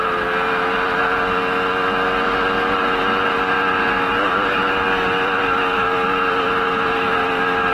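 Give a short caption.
Small 50 cc two-stroke Jawa-based racing moped engine running flat out at steady high revs.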